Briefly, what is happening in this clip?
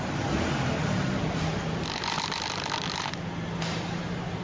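Maktec electric drill running, its bit boring into the plastic housing of a washing machine's control panel.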